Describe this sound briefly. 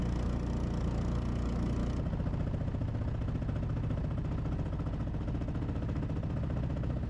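Small gas engine of a boat's Swamp Runner motor kit running steadily while the boat is under way.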